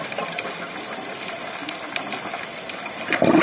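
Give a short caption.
Scuba diver breathing through a regulator underwater.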